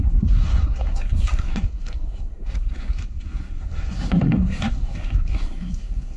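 Wind rumbling on the microphone, with a child handling a plastic jerrycan and metal bowls: scattered light knocks and clatter, and one louder knock about four and a half seconds in.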